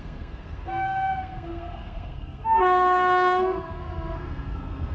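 WAP-7 electric locomotive's horn sounding twice: a short blast about half a second in, then a longer, louder blast about two and a half seconds in. Under it the approaching train's low rumble grows near the end.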